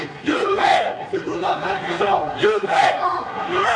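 Several men shouting and yelling in short, overlapping bursts over crowd noise in a large hall.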